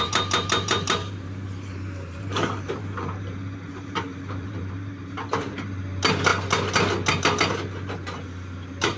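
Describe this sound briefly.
Hydraulic rock breaker on a Komatsu excavator hammering a boulder.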